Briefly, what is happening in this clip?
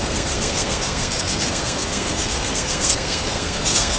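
A polishing pad rubbing over a copper wire ring, giving soft scratchy strokes in short, irregular runs. The pad is buffing back the liver-of-sulfur darkening to give the copper an antiqued look.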